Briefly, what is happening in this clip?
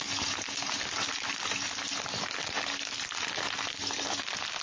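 Hot oil sizzling and crackling in a stainless steel frying pan as cashew nuts are fried in it, over a faint steady low hum.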